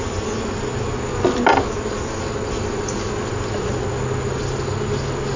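Honeybees humming steadily from an open hive, with one sharp knock about one and a half seconds in as hive frames are worked.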